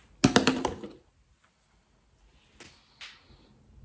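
A quick run of sharp knocks and clicks about half a second in, like objects being handled close to the microphone, followed by two faint clicks around three seconds in.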